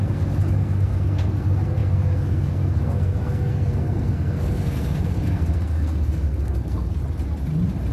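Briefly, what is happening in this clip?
Leyland Panther rear-engined single-deck bus running on the road, its diesel engine drone heard from inside the saloon.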